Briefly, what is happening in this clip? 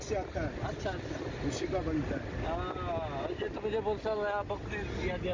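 A man talking over the steady engine and tyre rumble inside a moving Toyota car's cabin.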